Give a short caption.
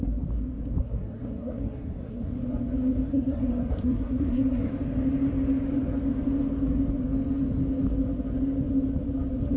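Mountain bike rolling along: steady rumble and hum of the tyres on the road, with wind buffeting the action camera.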